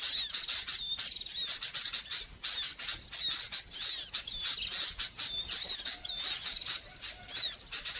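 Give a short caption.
Dense chorus of small birds chirping and twittering without pause, many short rising and falling calls with quick clicky trills.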